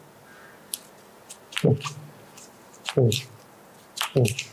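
Sharp joint cracks from a manipulation of the arm and shoulder, two of them, about two and four seconds in, amid short vocal sounds. The therapist then calls it a lot of cracking.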